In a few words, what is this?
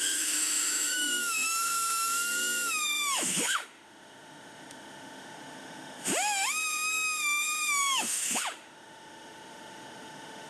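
air grinder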